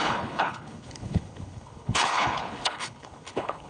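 Two suppressed rifle shots about two seconds apart from a 16-inch 5.56 AR-15 fitted with a Sig Sauer SRD 7.62 suppressor. Each is a sudden report with a short decaying echo, followed within a second by a sharp click.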